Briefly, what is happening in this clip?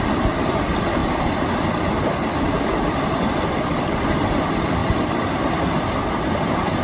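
Rushing water: a rocky creek flowing.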